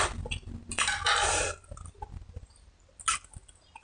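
Close-miked eating sounds of a person taking in and chewing black bean noodles: wet slurping and mouth smacking, loudest in the first two seconds, then quieter chewing with one sharp smack about three seconds in.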